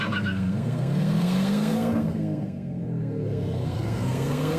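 A car accelerating hard past, its engine revving up, dropping briefly as it shifts about two seconds in, then revving up again.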